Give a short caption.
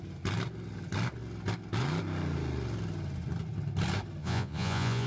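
Cammed 383 small-block Chevy V8 in a mud truck revving hard, its pitch rising and falling as it spins 54-inch tires through deep mud.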